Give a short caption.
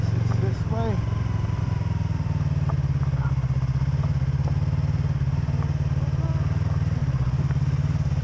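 Yamaha YZF-R3's 321 cc parallel-twin engine running steadily under way at road speed, its pitch shifting a little up and down with the throttle.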